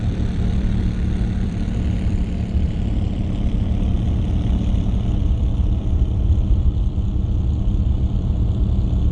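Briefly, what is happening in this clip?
Small boat's outboard motor running steadily at planing speed, one even drone that holds its pitch throughout.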